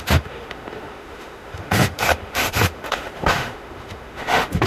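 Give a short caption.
Irregular sharp clicks and knocks as a laptop's plastic case parts and a screwdriver are handled and set down on a workbench during reassembly, with no motor running.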